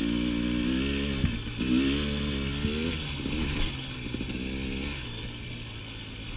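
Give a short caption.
KTM 300 two-stroke dirt bike engine revving up and down over and over as the throttle is worked.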